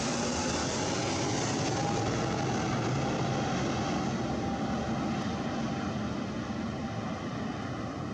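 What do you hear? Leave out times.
Sukhoi Superjet 100's twin SaM146 turbofans passing low overhead on landing approach.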